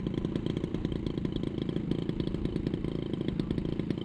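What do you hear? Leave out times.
Petrol engine of a large RC model tow plane running steadily.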